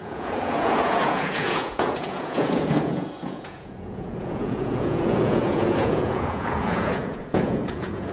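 Die-cast toy monster trucks rolling fast down a plastic Hot Wheels track, a rattling rumble that swells and fades twice, with two sharp knocks, about 2 seconds in and again near three-quarters of the way through.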